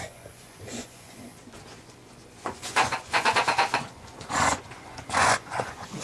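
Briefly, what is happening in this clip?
English bulldog grunting and snorting in noisy bursts.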